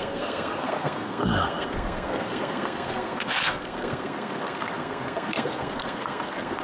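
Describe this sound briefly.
Steady rush of river water in a narrow canyon, with irregular splashes and sloshing from wading.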